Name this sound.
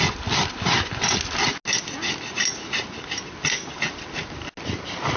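knife scraping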